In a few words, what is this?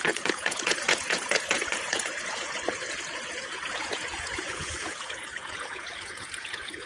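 footsteps in snow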